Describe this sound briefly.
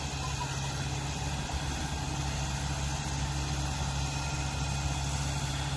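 Diesel engines of a dump truck and a small crawler dozer running steadily while the truck's raised bed tips out a load of sand.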